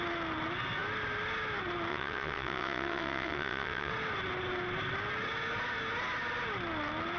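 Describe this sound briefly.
Micro sprint race car's engine heard from on board, loud and constant.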